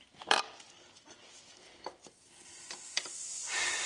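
A sharp knock about half a second in and a few light clicks, then near the end a hot horseshoe held against the trimmed hoof starts to sizzle with a steady hiss as it burns into the horn during hot fitting.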